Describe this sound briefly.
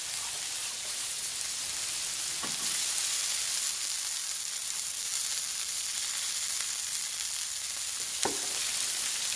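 Sliced onions, garlic and red bell pepper frying in hot oil in a cast-iron skillet, a steady crackling sizzle. A few brief knocks come along the way.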